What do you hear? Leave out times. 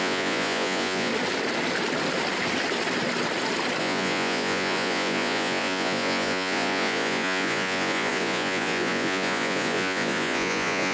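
Steady rush of running water from a forest stream, even and unbroken.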